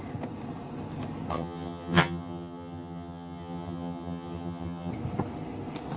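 Tarot cards being handled, a deck lifted and worked in the hands: a few light clicks and taps, with one sharp knock about two seconds in, over a steady low background hum.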